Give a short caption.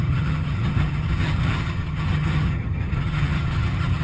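Wind buffeting the camera microphone: a low, rumbling rush that rises and falls in gusts.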